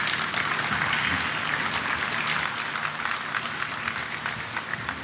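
Audience applauding, dying away gradually.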